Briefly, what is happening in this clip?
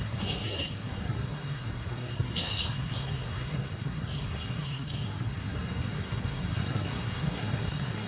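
Dense motorbike and scooter traffic passing close by: a steady rumble of many small engines.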